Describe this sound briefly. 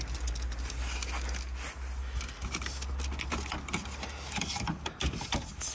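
Irregular plastic clicks, taps and knocks as a plastic grille is pushed and worked into a Volkswagen Passat's bumper, its clips being pressed to snap into place, over a low steady rumble.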